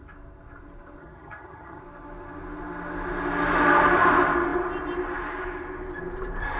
Batman Bridge, Tasmania, logging truck
Hillwood TAS, Australia